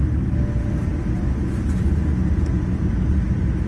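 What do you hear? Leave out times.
Cabin noise inside a Boeing 787-9 taxiing after landing: a steady low rumble, with a faint steady whine above it.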